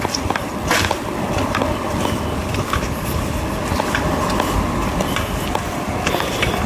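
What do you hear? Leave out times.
Footsteps on paving with scattered small clicks and taps.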